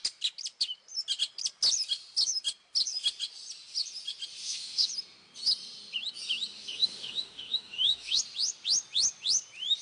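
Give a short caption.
Long-tailed shrike (cendet, Madura type) singing: a fast, nearly unbroken stream of short high chirps and sweeping whistled notes.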